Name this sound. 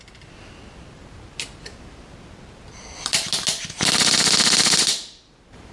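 rivet gun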